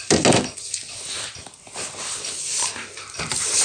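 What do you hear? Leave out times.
A dog rummaging at a plastic tub.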